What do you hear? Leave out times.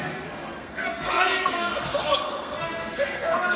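A basketball is dribbled on a hardwood gym floor during play, with players' and spectators' voices ringing in the big hall.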